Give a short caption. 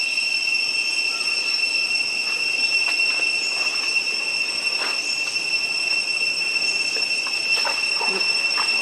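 Steady, unbroken high-pitched drone of insects, one constant tone with a fainter higher one above it, and a few faint clicks scattered through it.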